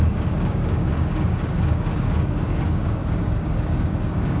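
Scania K230UB4 bus's rear-mounted five-cylinder diesel engine running steadily under way, heard from inside the passenger cabin. A low, even rumble mixes with road noise.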